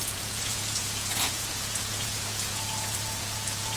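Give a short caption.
Rain falling steadily over a steady low hum.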